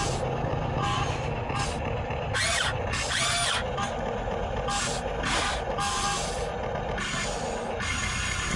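Huina 1/14-scale RC excavator's electric motors and gearboxes whirring in short stop-start bursts as the arm and tool move, with a few rising-then-falling whines near the middle.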